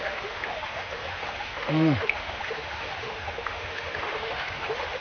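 Steady rushing of a fast-flowing, flood-swollen stream running over rocks. About two seconds in comes a brief low sound from a person's voice.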